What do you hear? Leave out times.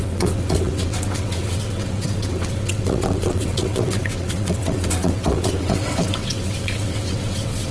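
Silicone pastry brush stirring a wet seasoning paste in a ceramic plate.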